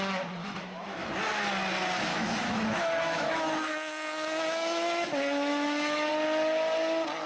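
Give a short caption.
Hill-climb racing cars, an open-wheel single-seater and a sports prototype, driving past one after another with high-revving engines. The pitch climbs and drops with gear changes, and the sound cuts abruptly between passes several times.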